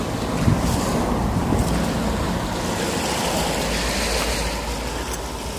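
Wind buffeting the microphone over the low, steady wash of a calm sea at the shore, with one light knock under a second in.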